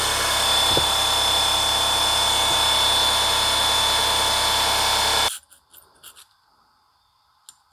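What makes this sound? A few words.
power tool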